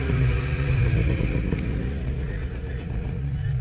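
Snowmobile engine running at a steady part throttle, its pitch dropping near the end as the throttle is let off.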